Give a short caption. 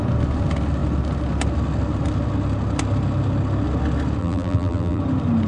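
Caterpillar C13 diesel of an MCI D4500CL coach, heard from inside the cabin, running with a steady low drone.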